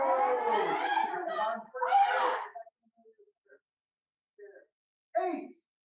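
Martial arts students' kiai shouts: one long drawn-out yell over the first two seconds, a shorter one about two seconds in, and a brief one near the end.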